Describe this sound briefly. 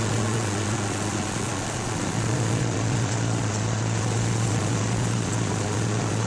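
Car engine heard from inside the cabin, running under load at circuit pace, over a steady hiss.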